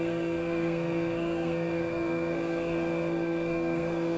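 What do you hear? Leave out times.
Electric suction lip plumper's pump motor running with a steady hum while the device is held sealed to the lips.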